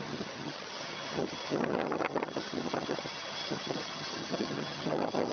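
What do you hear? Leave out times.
Wind gusting on the microphone over the Cummins 6.7L ISB diesel engine of a bucket truck running with the PTO engaged, driving the hydraulics that raise the Altec boom, with a faint steady high whine.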